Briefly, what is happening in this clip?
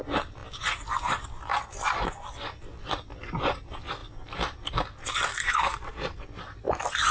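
Close-miked crunching and chewing of frozen, waffle-moulded coloured ice: dense, crackly bites and chews one after another with no pause.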